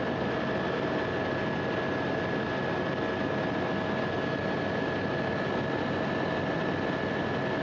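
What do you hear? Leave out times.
Steady drone of a small aircraft, most likely a helicopter, heard from inside the cabin in flight: engine and airflow noise with a steady high whine running through it.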